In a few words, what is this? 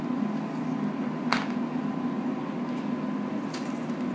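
CD case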